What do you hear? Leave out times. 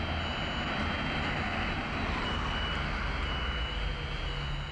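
Approaching fire truck: a low engine rumble with road noise, and a high pulsing beep underneath.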